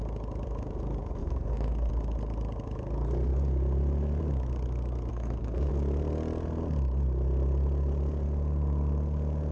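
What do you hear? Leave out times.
Single-cylinder four-stroke engine of a KTM 500 dirt bike running on the move, heard from on board. Its revs rise and fall several times as the rider rolls the throttle on and off, over the gravel road.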